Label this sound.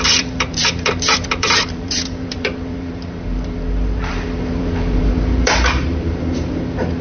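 ratchet wrench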